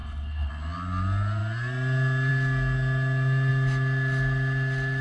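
Swamp Dawg radio-controlled airboat's motor and air propeller, heard from on board. The pitch drops as the throttle is eased off, stays low for about a second, then climbs back and runs steady at speed.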